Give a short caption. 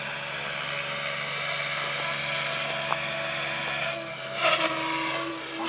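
Align T-Rex 550 electric RC helicopter in flight: a steady high motor-and-rotor whine whose pitch and loudness shift as it manoeuvres and passes overhead.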